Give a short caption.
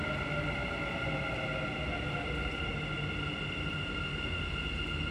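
Dubai Metro train running along an elevated station: steady rumble with several steady high whining tones.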